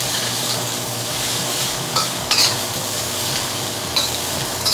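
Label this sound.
stir fry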